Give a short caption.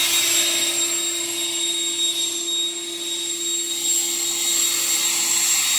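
Harbor Freight Bauer leaf blower running continuously: a steady high whine over a rush of air, the level swelling and dipping slightly as it is swept across the leaves.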